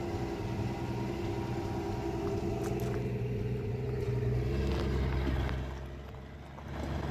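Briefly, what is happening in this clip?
1965 Mercury M100's freshly rebuilt 300 cubic-inch straight-six idling steadily.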